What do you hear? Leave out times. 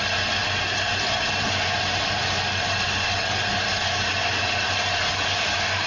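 Kitchen tap running hard into a stainless-steel sink as a ceramic bowl is rinsed under it.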